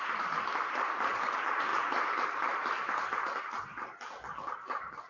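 A small group of people applauding: dense clapping that thins to a few separate claps from about three and a half seconds in and fades away.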